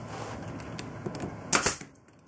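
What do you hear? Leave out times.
Pneumatic brad nailer firing brads into wood.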